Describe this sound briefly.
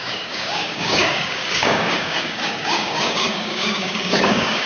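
R/C monster truck running on a concrete floor: motor and tyre noise, broken by several sharp thuds and clatters as it hits and lands off wooden ramps.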